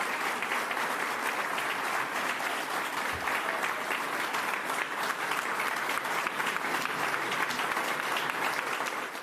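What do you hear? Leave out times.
Audience applauding.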